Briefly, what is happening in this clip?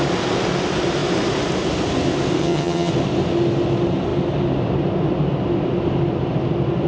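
Automatic car wash machinery and water spray heard from inside the car.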